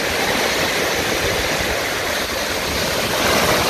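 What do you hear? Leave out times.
Gulf surf breaking and washing up the beach in an unbroken hiss, with wind rumbling on the phone's microphone.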